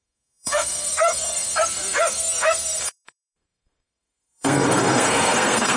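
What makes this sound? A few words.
dog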